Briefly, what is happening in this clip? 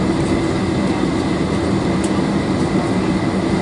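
Steady cabin noise inside a Boeing 747-400 taxiing, with the engines at low taxi power and the cabin air hum making an even rumble and a faint steady high tone.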